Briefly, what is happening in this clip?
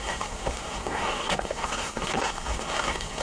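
Plastic bag and cardboard packaging crinkling and rustling as contents are lifted out of a radio's box, with a few sharp crackles and knocks.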